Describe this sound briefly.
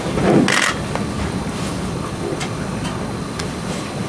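Press photographers' camera shutters clicking.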